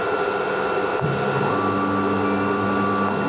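CNC router starting up again after an automatic safety stop: a steady high whine of the spindle and dust extraction, getting louder at first. A click a little over half a second in is followed by a low motor hum for about a second and a half as the machine moves.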